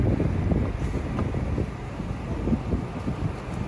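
Wind buffeting the microphone, an irregular low rumble.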